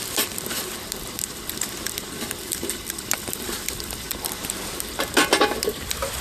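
Campfire embers crackling and a pan of eggs in tomato sauce sizzling on a grill over them, as scattered sharp clicks over a faint hiss. Near the end comes a brief cluster of louder clicks as the metal tin covering the pan is taken hold of.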